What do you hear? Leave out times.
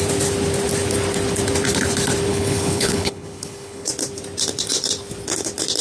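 Slime being scooped out of plastic tubs and worked into a glass dish: sticky clicks, crackles and squelches with taps of the plastic containers.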